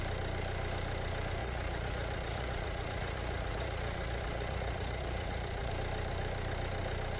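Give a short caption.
Diesel engine idling steadily, with a thin steady high-pitched tone over it.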